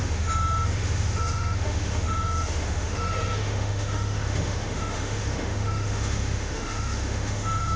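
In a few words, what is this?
dump truck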